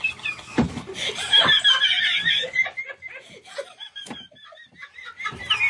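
A person laughing in short high-pitched giggles, trailing off past the middle and picking up again near the end, with a sharp knock about half a second in.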